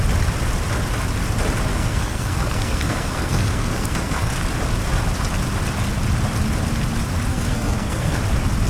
Chem. la Tessonnière den Bas, La Motte-Servolex, France - ORAGE LA TESSONNIERE STORM THUNDER
Thunder and rain on late afternoon in la Tessonnière d'en bas, in la Motte Servolex. The town where I grew up.
Auvergne-Rhône-Alpes, France métropolitaine, France, 12 August 2021, 18:04